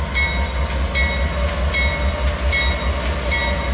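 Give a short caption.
Norfolk Southern diesel locomotive pulling slowly toward and past, its bell ringing steadily in evenly spaced strokes over the low rumble of its diesel engine, growing louder as it draws near.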